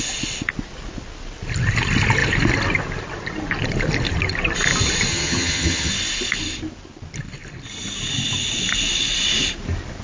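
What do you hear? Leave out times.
Scuba diver breathing through a regulator underwater, faint.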